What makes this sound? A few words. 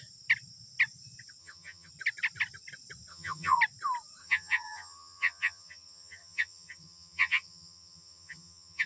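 insects and birds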